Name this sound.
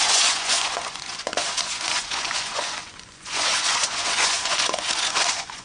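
plastic bag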